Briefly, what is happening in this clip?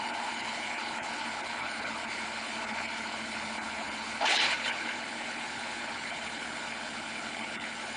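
New Holland Boomer 2035 compact tractor's diesel engine running steadily while the front loader is worked.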